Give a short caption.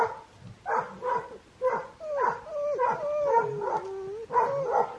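A dog barking over and over in quick runs of short barks.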